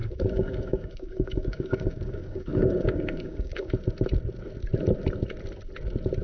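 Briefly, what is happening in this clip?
Water sloshing and gurgling with many small knocks, over a steady hum and low rumble.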